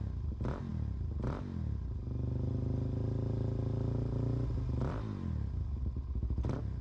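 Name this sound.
motorcycle engine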